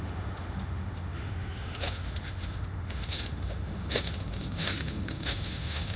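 Dry branches and thorny brush crackling, snapping and scraping as someone pushes through thick undergrowth on foot. The crackles come thick and fast from about one and a half seconds in, over a steady low rumble.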